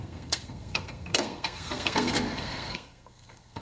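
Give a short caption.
Metal scraping and clinking of hand tools working inside the hollow steel door of an early Ford Bronco.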